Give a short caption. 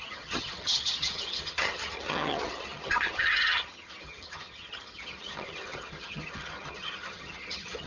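Quail flapping their wings in scattered bursts as they are caught and moved between cages.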